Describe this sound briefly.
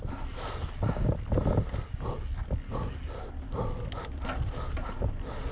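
Mountain bike ridden fast down a dirt singletrack: wind rumble on the mounted camera's microphone, tyre noise and irregular rattles and knocks from the bike over the rough trail.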